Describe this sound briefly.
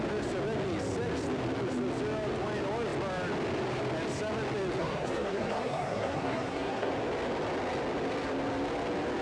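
A field of IMCA dirt modified race cars racing around a dirt oval. Several V8 engines overlap, their pitch rising and falling as the cars brake into the turns and accelerate out of them.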